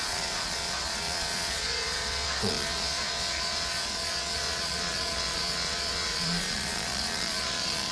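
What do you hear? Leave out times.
Andis AGC two-speed electric dog clippers with a 10 blade running in a steady buzz as they shave down a thick shepherd coat.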